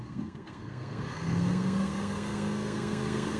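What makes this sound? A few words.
motorboat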